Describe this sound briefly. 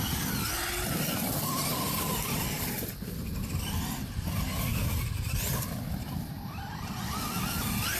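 Traxxas E-Maxx RC monster truck driving on dirt, its 6-pole 1900kv brushless motor on a 4-cell pack whining up and down in pitch with the throttle, over a low rumble.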